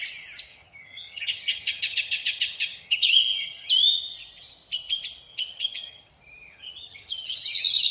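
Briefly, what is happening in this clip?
Small birds chirping and singing with high-pitched chirps and fast trills.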